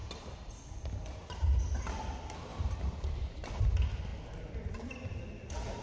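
Badminton doubles rally: rackets striking the shuttlecock with short sharp clicks, among heavy thuds of players' feet landing and pushing off on the court.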